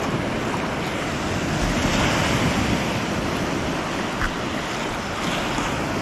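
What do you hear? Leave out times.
Small sea surf breaking and washing up a sandy shore, with wind rumbling on the microphone.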